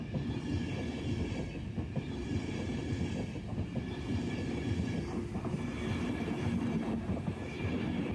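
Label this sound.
passenger train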